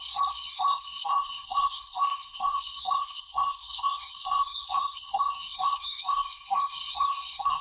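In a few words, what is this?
night animal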